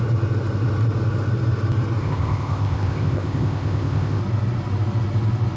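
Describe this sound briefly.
Steady low mechanical hum of a running kitchen appliance, with a faint sizzle and bubbling from the chicken simmering in butter sauce and the boiling pot of rice.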